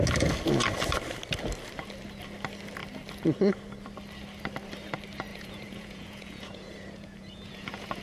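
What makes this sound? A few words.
fishing reel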